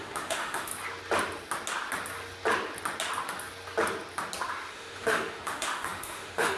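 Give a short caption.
Table-tennis ball fed by a ball machine and hit with repeated forehand strokes.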